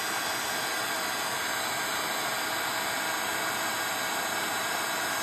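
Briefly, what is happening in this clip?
Handheld craft heat gun blowing steadily while heat-setting a stamped image on card.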